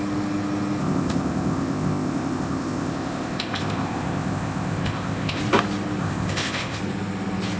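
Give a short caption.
Steady mechanical hum, like a fan or small motor running.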